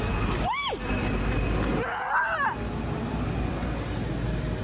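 Steady road-traffic rumble. A short tone rises and falls about a second in, and a brief voice is heard about two seconds in.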